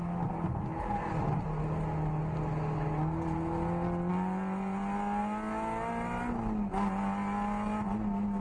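Car engine heard from inside the cabin at track speed, pulling under load with its pitch climbing slowly, then dropping briefly about six and a half seconds in before running steady again.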